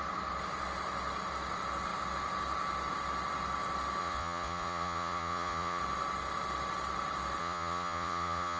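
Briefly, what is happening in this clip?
Tractor engine running steadily to drive a grain auger, with a steady high hum and the hiss of shelled corn sliding from a gravity wagon into the auger hopper.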